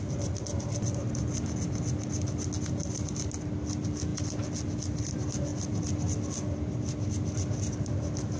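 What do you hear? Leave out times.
Scissors snipping a plastic drinking straw lengthwise into thin strips: many small, faint snips in quick irregular runs.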